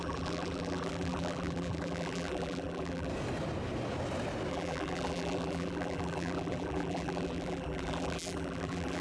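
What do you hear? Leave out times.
Freight train of double-stacked container well cars rolling past at speed: a continuous rumble with wheels clicking over rail joints.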